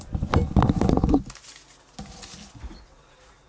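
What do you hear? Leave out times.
Greyhounds galloping past on a sand track.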